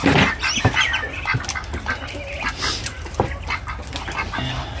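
Backyard ducks and chickens calling, in short scattered calls, with one louder call about half a second in.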